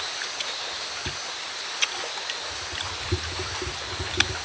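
Steady outdoor background hiss, with a few small clicks from hands picking at steamed fish and banana-leaf wrapping, and a soft low rumble in the last second and a half.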